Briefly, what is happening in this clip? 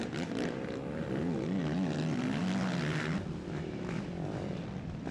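Motocross dirt-bike engines revving up and down as the bikes ride the track.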